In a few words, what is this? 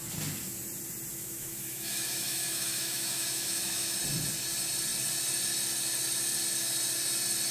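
powder coating gun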